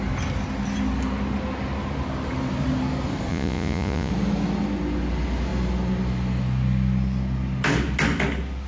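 A low engine drone of a vehicle, its pitch shifting slowly as it swells and then fades. Two sharp knocks come close together near the end.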